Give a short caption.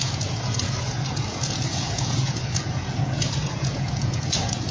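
Fire of dry twigs and branches burning, with sharp pops and crackles scattered throughout over a steady low hum.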